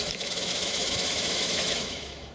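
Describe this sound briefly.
Electric motor and gearbox of a Tamiya Toyota Hilux 4x4 radio-controlled truck whirring as it drives over riverbed stones.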